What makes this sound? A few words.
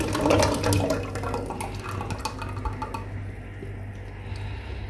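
pouring sauce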